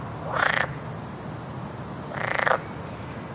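A frog croaking twice, two short pulsed croaks about two seconds apart, with a couple of faint high chirps between and after them over a steady ambient background.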